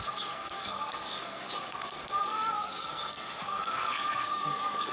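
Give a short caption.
Two dogs play-fighting: scuffles, snuffles and short mouthy noises as they grapple.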